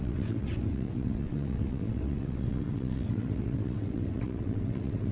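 Metal shopping cart rolling over a tiled supermarket floor: a steady low rumble and rattle from its wheels, with a constant hum underneath and a few faint ticks about half a second in.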